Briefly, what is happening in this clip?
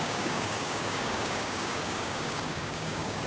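Ocean surf washing in over a rocky shoreline: a loud, steady rush of breaking waves.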